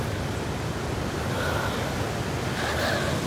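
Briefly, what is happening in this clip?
Hurricane wind with heavy rain.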